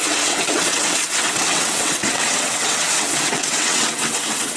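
Thin waterproof nylon rain cover crinkling and rustling as it is unfolded and pulled out over a backpack, a steady run of small crackles.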